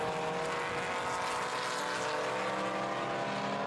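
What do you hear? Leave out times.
Several historic single-seater formula racing cars accelerating hard on the circuit, their engine notes overlapping. Each note climbs in pitch through a gear and drops back at the upshift, again and again as different cars pass.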